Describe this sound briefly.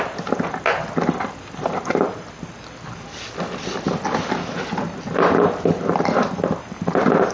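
Rottweiler puppy gnawing a knuckle bone: a continuous run of sharp clicks and crunches of teeth on bone.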